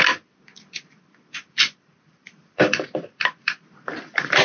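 Small hard clicks and taps of RC truck drivetrain parts being handled and seated: a drive gear with its bearing going down into the gear housing. The clicks come a few at a time at first, then in a quicker cluster in the second half.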